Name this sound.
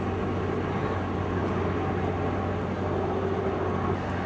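engine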